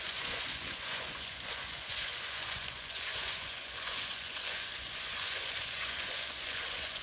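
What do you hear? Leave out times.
Chicken pieces and dried red chillies sizzling and crackling steadily in oil in a large aluminium pan, stirred with a wooden spatula, with a few soft knocks of the spatula against the pan.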